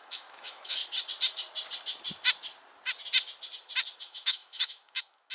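Red-breasted nuthatches calling in a rapid run of short, high notes, several a second, with a brief lull near the middle: agitated calls protesting the jays at the feeding spot.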